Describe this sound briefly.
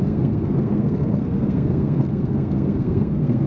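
Cabin noise over the wing of a Boeing 737-900ER on landing. Its CFM56 engines give a steady hum with a whine on final approach.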